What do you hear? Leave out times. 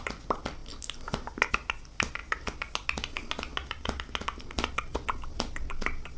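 ASMR mouth sounds.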